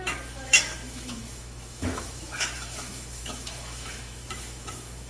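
Metal spoon and chopsticks clinking against a stainless steel bowl and dishes while eating: a handful of short, sharp clinks at uneven intervals, the loudest about half a second in.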